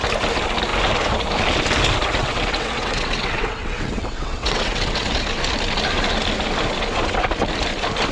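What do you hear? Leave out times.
Scott Ransom full-suspension mountain bike ridden fast down dry dirt singletrack: tyres rolling and crunching over dirt and rock, the bike rattling and knocking over bumps, and steady wind rushing over the action-camera microphone.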